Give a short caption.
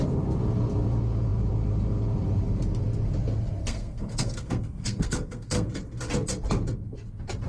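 Pro Mod 1967 Mustang's race engine running at low speed as the car rolls along, heard from inside the caged cockpit. The engine note drifts slowly in pitch.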